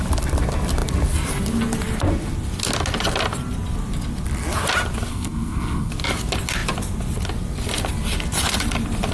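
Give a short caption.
Sheets of printer paper in a thick stack rustling and crinkling as they are leafed through by hand, in short irregular bursts.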